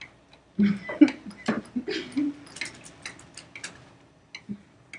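Pen or stylus tapping and scratching on a writing surface as words are handwritten: a quick run of faint clicks and scrapes for about three seconds, thinning out to a couple of ticks near the end.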